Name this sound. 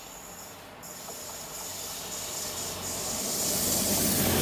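train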